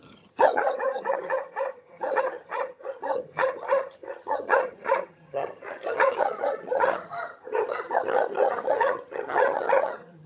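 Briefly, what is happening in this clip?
Dogs barking, among them a German shepherd-type dog at its kennel gate.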